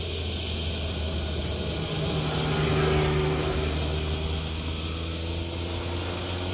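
A motorcycle riding past at road speed, its engine note swelling as it goes by about two and a half seconds in, then easing a little as it pulls away.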